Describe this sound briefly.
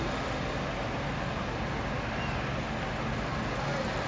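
Steady low hum of running engines beside parked food trucks, over a constant wash of outdoor background noise.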